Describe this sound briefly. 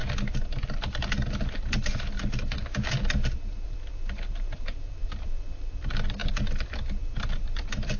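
Fast touch-typing on a computer keyboard: a quick, continuous stream of key clicks with a short break late on, over a steady low hum.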